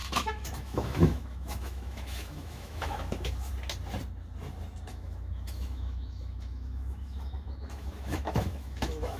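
Scattered knocks, clicks and scrapes of a pigeon shipping box being handled and opened, the sharpest knock about a second in, over a steady low hum.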